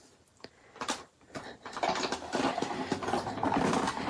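Card stock and small crafting tools being handled at a table: a few separate soft clicks, then from about halfway a run of small, irregular taps and rustles.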